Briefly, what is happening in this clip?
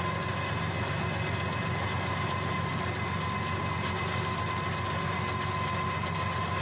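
CSX diesel freight locomotives running steadily at track speed, heard from a car pacing alongside: a constant low engine drone with a steady high whine over it.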